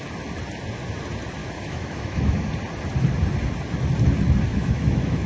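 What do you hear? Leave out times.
Heavy rain falling steadily.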